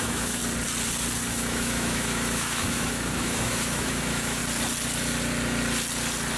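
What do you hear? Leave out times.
Small engine-driven water pump running steadily.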